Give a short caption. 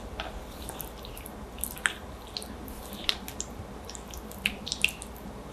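Silicone spatula stirring melting dark chocolate and butter in a glass bowl over a pan of hot water: faint soft, squishy strokes with scattered light taps and clicks against the glass.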